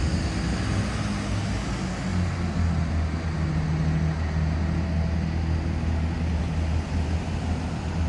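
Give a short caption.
A vehicle engine running steadily.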